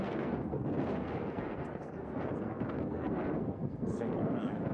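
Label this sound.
wind noise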